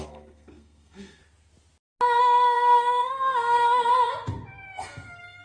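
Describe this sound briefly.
A cat meowing.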